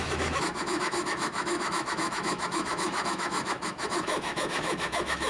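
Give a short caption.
Coping saw cutting a curve through a pine board with rapid back-and-forth strokes.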